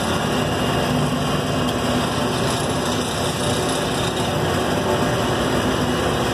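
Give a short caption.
A vehicle's engine running at a steady speed, with a dense rush of wind and road noise over it.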